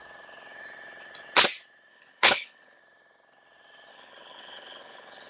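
Framing nailer firing twice, just under a second apart, driving 3 1/4-inch nails into the floor joists: two sharp cracks.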